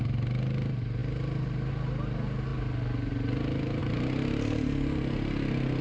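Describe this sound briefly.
ATV (quad bike) engine running steadily while riding.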